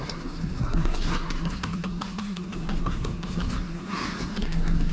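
Fingertips massaging a fluid-filled latex test patch stuck to a steel plate: soft rubbing with many small irregular clicks and taps as the solution is worked over the steel to pull up the salts. A faint steady low hum lies underneath.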